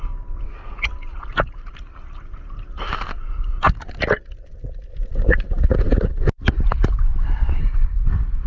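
Seawater sloshing and splashing around a camera held at the water's surface as a swimmer moves through choppy sea, with many sharp splashes and a steady low rumble of water on the microphone.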